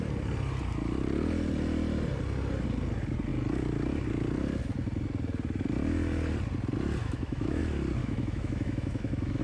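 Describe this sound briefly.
Dirt bike engine being ridden, revving up and down over and over as the throttle opens and closes.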